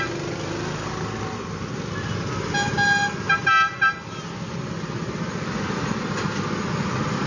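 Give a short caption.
Parade vehicles passing slowly with their engines running low, and short horn toots over them.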